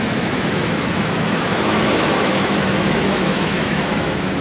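Steady busy-street ambience: a continuous wash of traffic and crowd noise with indistinct voices in the background.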